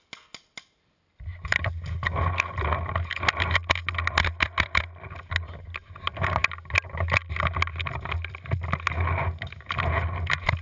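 Paintball markers firing in quick succession, about four pops a second. About a second in, they give way to loud low wind and handling noise from a camera mounted on the barrel of a paintball marker as it is carried, with irregular knocks and rattles.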